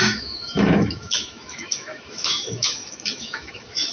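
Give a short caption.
Close-up eating sounds of two people eating rice and fish curry with their hands: irregular small clicks and smacks of chewing and lips, with fingers mixing rice against ceramic plates.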